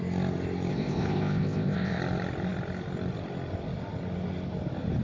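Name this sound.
engine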